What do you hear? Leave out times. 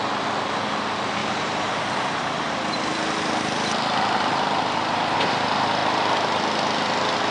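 Outdoor street sound: steady road traffic noise with indistinct voices.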